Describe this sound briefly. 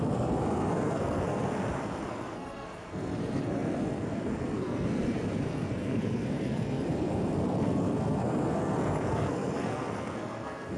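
Rough sea.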